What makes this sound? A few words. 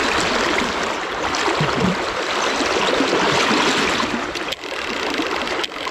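river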